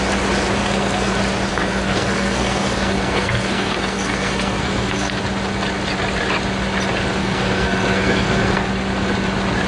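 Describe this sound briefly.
Fendt 724 tractor's six-cylinder diesel engine running under load while pulling a six-furrow reversible plough.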